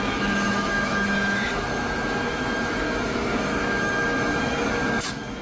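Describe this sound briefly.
Holz-Her Streamer 1054 edgebander running: its unit motors give a loud, steady whir with a constant hum, broken by a few short clicks.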